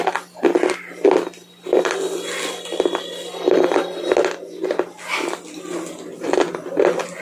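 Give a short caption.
Close-up chewing of crisp, crunchy food.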